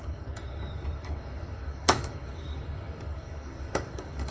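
Sharp plastic clicks and snaps as the small retaining locks along the top edge of a Lenovo G500 laptop keyboard are pried loose, about six of them, with one loud snap about one and a half seconds in, over a steady low background hum.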